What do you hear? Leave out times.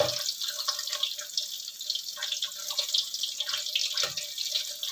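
Battered cempedak fritters frying in hot oil in a wok, with a steady crackling sizzle. The metal spatula knocks against the wok several times as the pieces are turned.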